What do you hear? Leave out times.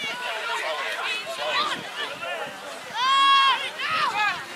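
Voices of young players and onlookers shouting and calling out during rugby play.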